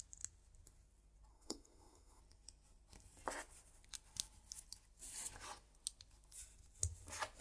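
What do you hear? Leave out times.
LEGO plastic bricks and Technic beams being handled and pressed together.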